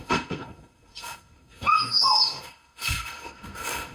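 Blue heeler puppy playing with a rubber pig toy: soft mouthing and shuffling at first, then about two seconds in one short, loud, high squeal that drops a little in pitch, and quiet shuffling near the end.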